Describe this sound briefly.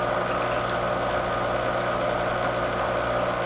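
Saltwater aquarium pump and water circulation running: a steady hum under an even wash of moving water.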